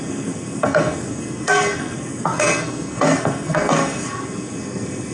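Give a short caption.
Metal slotted spoon knocking against the glass baking dish while spreading minced meat sauce.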